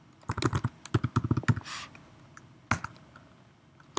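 Computer keyboard typing: a quick run of keystrokes, then one louder, isolated keystroke just before three seconds in as the command is entered with the Enter key. Typing starts again near the end.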